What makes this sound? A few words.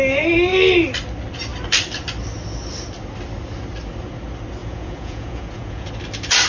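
voice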